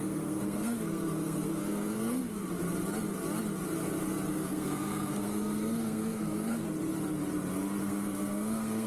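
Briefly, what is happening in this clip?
Polaris 9R snowmobile's two-stroke twin engine running steadily at trail speed, heard from the rider's seat. Its pitch rises and falls a little several times as the throttle is eased on and off.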